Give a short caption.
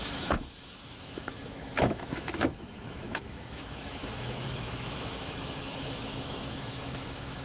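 Car doors of a 2012 Mercedes-Benz E63 AMG.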